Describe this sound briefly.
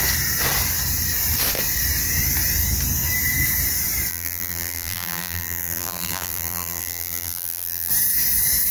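Aerosol can of Krylon Color Max gloss black spray paint, worked with a trigger grip handle.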